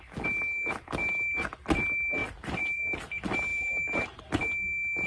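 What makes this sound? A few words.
multimeter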